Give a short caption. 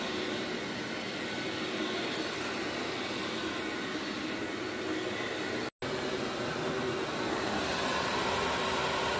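Vacuum cleaner running steadily during a pre-vacuum of carpet, its motor and airflow making an even whir.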